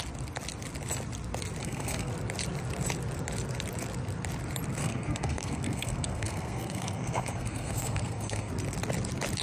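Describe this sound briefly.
Walking outdoors: scattered clicks and rustles from footsteps and the handheld phone, over a steady low traffic rumble.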